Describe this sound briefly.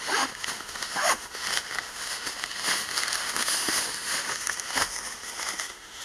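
Fabric rustling and crinkling as a folded tarp tied with green cord is stuffed and pressed into the top of a backpack, in a run of irregular scrunching noises.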